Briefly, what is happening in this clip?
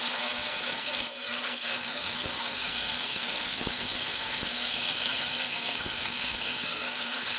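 Vertical band saw running, its blade cutting through thin steel sheet.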